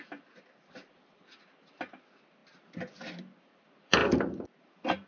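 Scattered clicks and metallic knocks of hands working at an old Dodge W300 truck's carburetor to change the choke cable, with one louder clunk about four seconds in.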